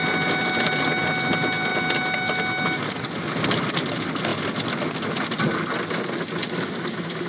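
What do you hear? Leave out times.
Automatic car wash heard from inside the vehicle: water spray and foam beating on the windshield, a dense rushing that grows louder.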